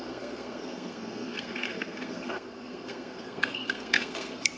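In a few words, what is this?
utensils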